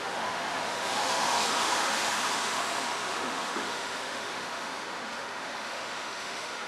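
Passing street traffic: a rushing hiss that swells about half a second in and slowly fades.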